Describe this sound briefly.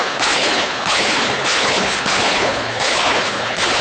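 Gunfire, as in a ballistic test of an armored car.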